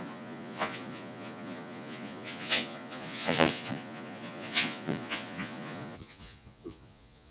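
A dog and a cat play-fighting: scuffling with scattered sharp clicks and knocks as they wrestle. The room noise drops away abruptly about five and a half seconds in, leaving only a few faint ticks and one sharp click near the end.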